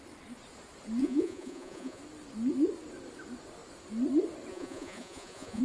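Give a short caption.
Violaceous coucal calling.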